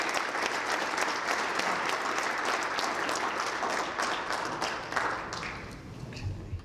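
Audience applauding, a dense clatter of many hands clapping that thins out over the last second or so and then cuts off abruptly.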